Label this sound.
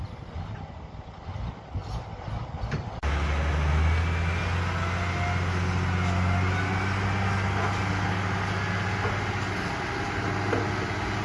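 diesel engine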